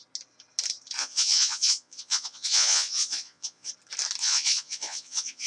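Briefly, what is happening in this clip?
Trading cards handled by hand: a quick, irregular run of flicks, taps and scrapes of card stock as cards are slid, flipped and set down.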